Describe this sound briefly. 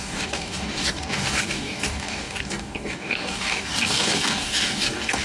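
A person biting into and chewing an egg-and-cheese bagel sandwich: scattered soft smacking and clicking mouth sounds.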